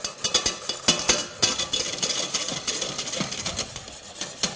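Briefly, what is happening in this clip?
Wire balloon whisk beating quickly against a stainless steel saucepan, a fast run of metal clicks and scrapes, as roux is whisked into hot stock over high heat to thicken it into a sauce.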